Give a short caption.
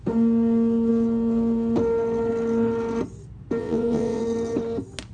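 Motors of the magnet carriage beneath a robotic chessboard whining in a steady pitched tone as it moves a piece.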